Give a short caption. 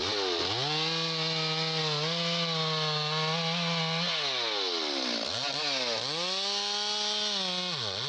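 Stihl two-stroke chainsaw at high revs cutting through a felled teak trunk.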